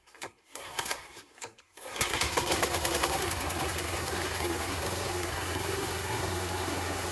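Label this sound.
lawn mower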